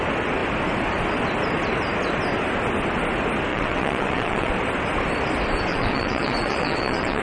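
Steady rushing outdoor background noise of a forest. A small bird's faint short chirps come through in a brief series about a second in and again near the end.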